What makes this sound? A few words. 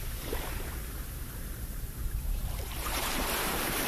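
waves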